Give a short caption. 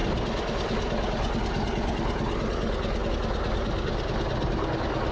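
A bulldozer's diesel engine idling steadily.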